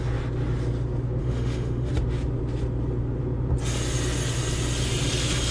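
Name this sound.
water tap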